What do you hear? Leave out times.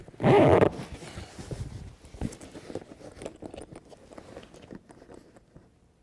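Large zipper on a BedRug bed liner being drawn along the seam that joins the carpet-faced floor and sidewall pieces, in irregular pulls and scrapes, mixed with the rustle and shuffle of the liner panels being handled.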